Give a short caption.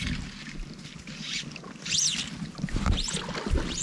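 Water splashing and sloshing at the lake's edge as a hooked brook trout is brought in through the shallows.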